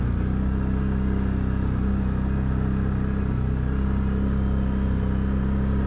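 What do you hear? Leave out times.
ATV engine running steadily at low trail speed, heard close up from on board the quad.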